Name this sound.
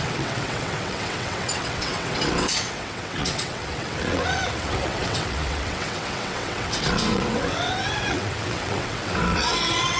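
piglet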